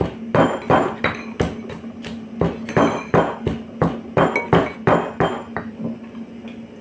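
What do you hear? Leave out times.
Granite pestle pounding red chilies in a granite mortar.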